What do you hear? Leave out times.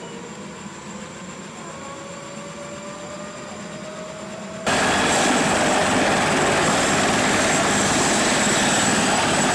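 Helicopter running on the ground with its rotor turning: turbine noise with a faint, slowly rising whine.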